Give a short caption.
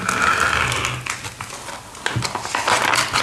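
Thin vacuum-seal plastic bag crinkling and crackling as it is cut open with a knife and slices of bacon are peeled out of it.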